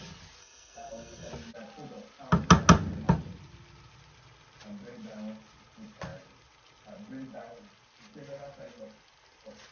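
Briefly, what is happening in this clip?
Egusi (ground melon seed) and stockfish frying in palm oil in a pot, stirred with a wooden spoon: a steady sizzle and stir.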